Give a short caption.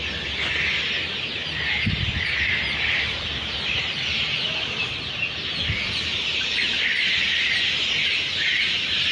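Many birds chirping and peeping at once in a dense, unbroken chorus, with a couple of low thumps.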